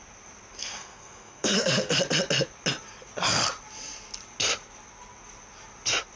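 Man coughing on cigarette smoke that he is not used to: a quick run of about five coughs around one and a half seconds in, then single coughs spaced out toward the end.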